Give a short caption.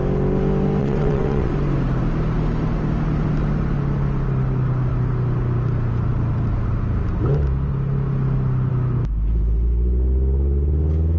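A Subaru BRZ / Toyota 86 flat-four boxer engine, running an Open Flash Tablet tune, heard from inside the cabin. The engine note climbs steadily under acceleration, drops back, holds a steady drone.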